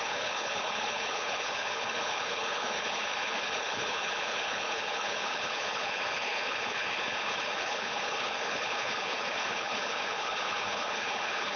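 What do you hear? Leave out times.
Glass electric kettle heating nearly two litres of water: a steady rushing hiss as bubbles rise from the heating plate and collapse. It is not yet at a full boil and has not clicked off.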